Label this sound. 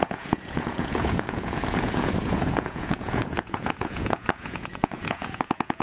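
paintball marker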